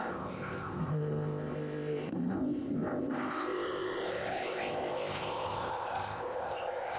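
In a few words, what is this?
car engine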